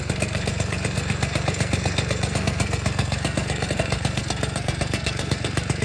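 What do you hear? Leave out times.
Yamaha Champ LC50's two-stroke single, bored out to 60cc and fitted with a PW50 carburettor and 90 main jet, idling steadily.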